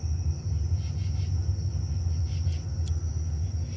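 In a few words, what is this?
outdoor ambience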